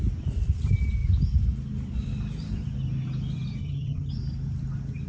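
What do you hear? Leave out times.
Outdoor ambience: a steady low rumble with a few faint, short bird chirps.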